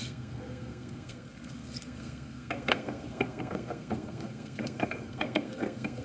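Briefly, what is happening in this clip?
Small metal clicks and snips of pliers twisting and cutting steel safety wire on the hub bolts, over a steady hum.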